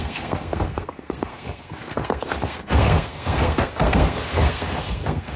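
Soft thumps and small creaks of a child flipping and landing on an air mattress, with the heaviest thud about three seconds in and more about a second later.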